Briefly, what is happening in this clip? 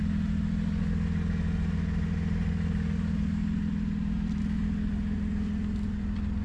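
Car engine idling steadily with a deep, noisy exhaust note from a broken exhaust pipe leaking before the muffler.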